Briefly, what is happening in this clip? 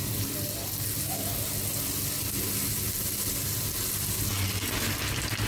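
Deep seed oil in a frying pan sizzling faintly.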